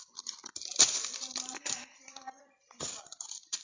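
Dry coconut husks being handled and set down on the ground as a ground cover, crunching and rustling in several irregular bursts.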